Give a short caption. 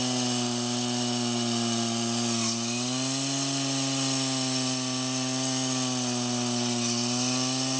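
Handheld electric diamond-blade cutter cutting into a prestressed spun-concrete pile: a steady motor whine over a grinding hiss.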